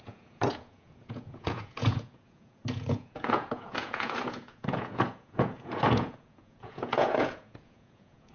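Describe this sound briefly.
Clicks, clinks and scrapes of a small brass lock cylinder and its metal parts being handled and worked on by hand.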